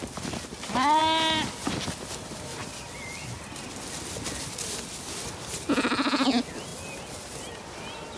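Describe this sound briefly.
Zwartbles lambs bleating.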